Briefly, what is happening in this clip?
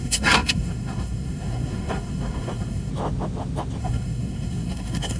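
Glitter highlighter's felt tip scratching softly on paper in many short strokes as letters are drawn. A few sharp clicks stand out.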